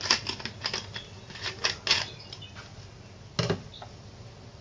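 Metal spoon clinking lightly against a glass bowl: a quick run of small taps in the first two seconds, then one louder knock about three and a half seconds in.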